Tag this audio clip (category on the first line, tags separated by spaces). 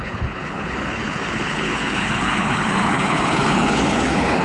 Soundscapes > Urban
city car tyres driving